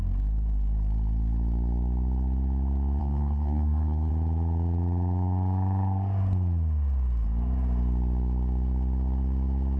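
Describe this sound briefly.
Opel Calibra Turbo's turbocharged four-cylinder engine heard through an aftermarket universal exhaust silencer.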